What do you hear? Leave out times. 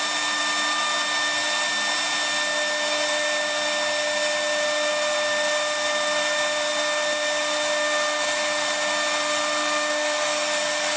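CNC router spindle cutting a relief carving into solid wood: a steady, high-pitched motor whine of several held tones over the hiss of the cutter, at an even level.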